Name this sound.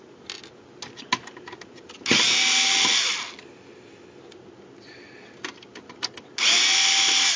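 electric screwdriver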